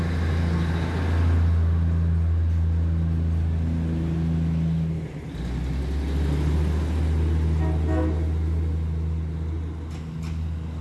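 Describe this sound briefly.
Diesel railcar train pulling away. Its engines drone low and steady.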